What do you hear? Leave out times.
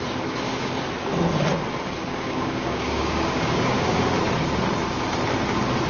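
Inside a 2010 NABI 40-SFW transit bus pulling away from a stop.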